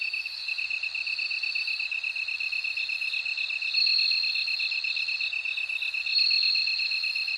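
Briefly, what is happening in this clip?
Bell crickets chirping in chorus: a steady pulsing trill.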